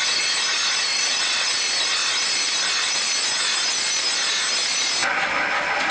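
Steel cleaver blade ground against a motor-driven grinding wheel: a steady, hissing grind with high whining tones. About four and a half seconds in it gives way abruptly to a different, duller sound.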